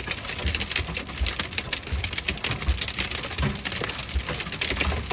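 Hail and rain pelting the metal roof and windshield of a camper van, heard from inside the cab: a dense, continuous patter of small hits, with irregular low thuds underneath.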